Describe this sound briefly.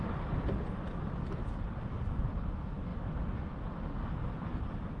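Wind buffeting the microphone as a steady low rush, with no engine tone.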